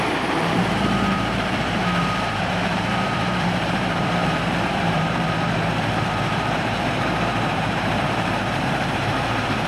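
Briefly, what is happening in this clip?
Cat 950M wheel loader's diesel engine working over the steady noise of a running mobile gravel screening plant.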